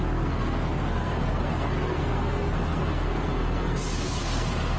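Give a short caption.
Fire engine's diesel engine idling steadily.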